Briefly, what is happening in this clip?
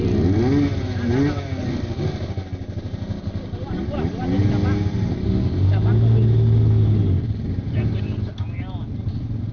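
Dirt bike engines idling with a steady low hum.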